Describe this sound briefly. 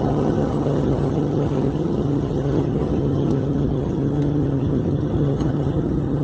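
Boeing 737-800's CFM56-7B turbofan engines at takeoff thrust, heard inside the cabin as a steady, loud roar during the takeoff roll.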